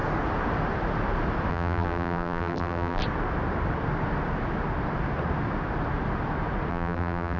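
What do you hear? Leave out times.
Wind ahead of a hurricane.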